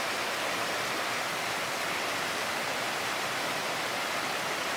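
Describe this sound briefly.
Small forest stream running steadily over rocks, an even rush of water.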